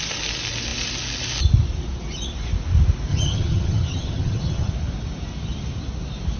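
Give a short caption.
Chicken leg quarters, fully cooked, sizzling on the grill grates with a steady hiss.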